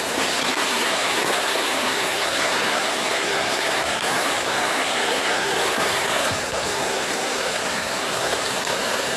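Shallow river water flowing and rippling over rocks, a steady rush.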